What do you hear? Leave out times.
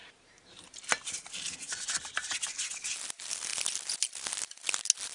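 A brush scrubbing a wet, oily car cylinder head in a plastic tub.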